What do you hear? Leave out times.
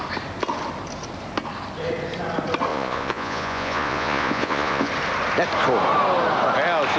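Tennis match: a steady crowd murmur.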